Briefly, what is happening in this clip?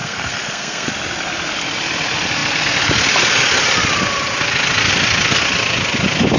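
Mahindra Xylo SUV's engine running as it climbs a dirt track, growing steadily louder as it approaches.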